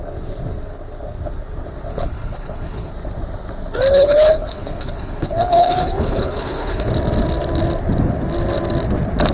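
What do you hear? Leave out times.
Riding on a custom dual-motor 48 V electric scooter: wind buffets the microphone over a steady rumble of tyres on tarmac, with a faint motor whine that slowly rises in pitch as the scooter picks up speed, and scattered knocks from bumps in the road.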